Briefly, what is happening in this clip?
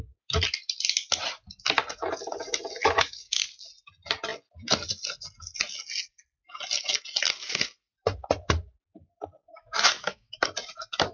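Wrapping of a 2015-16 O-Pee-Chee hockey card box and its packs being torn open by hand.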